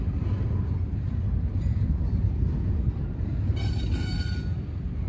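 Double-stack intermodal train's well cars rolling past with a steady low rumble of wheels on rail. A high-pitched wheel squeal rings out for about a second, a little past halfway.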